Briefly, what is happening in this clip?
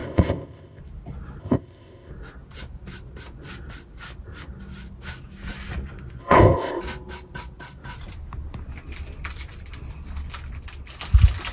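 Paintbrush stroking undercoat onto the edge of a wooden table top.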